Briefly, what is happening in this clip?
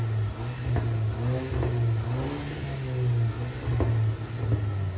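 Audi TT engine revved again and again through its exhaust while the car stands still.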